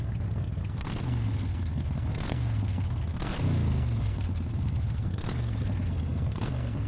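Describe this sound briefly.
Harley-Davidson V-twin idling.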